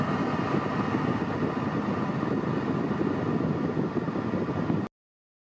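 Steady running noise inside a Porsche 911 SC's cabin: the air-cooled flat-six idling while the electric air conditioning's fan blows. It cuts off abruptly about five seconds in.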